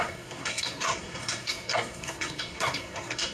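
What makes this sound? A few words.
clicks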